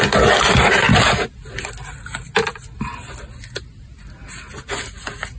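Hands rummaging in a cardboard box and rustling paper, loudest for the first second and a half, then quieter paper rustles and small clicks as a folded paper slip is unfolded.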